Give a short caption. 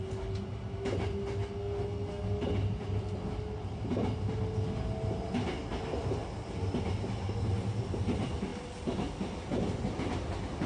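Hankyu 9000-series electric train running, heard inside the passenger car.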